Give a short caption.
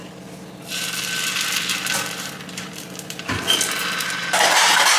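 Steel ladle clinking and scraping as paddu batter is spooned into a hot cast-iron paddu pan, the batter sizzling in the oiled wells.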